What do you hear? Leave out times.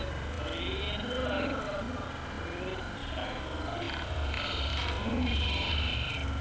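Wind rumbling on the microphone of a camera left at the pitch edge, swelling in gusts.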